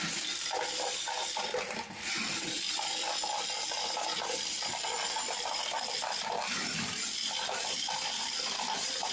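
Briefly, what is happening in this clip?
Electric coin sorter running, coins from its hopper clattering and jingling in a dense, continuous stream as they drop into the sorting bins around its base, with two brief lulls.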